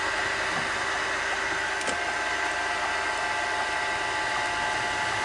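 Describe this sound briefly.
Steady cabin noise inside a moving car: an even, fan-like rush with a few steady whining tones, from the heater blower and the running engine.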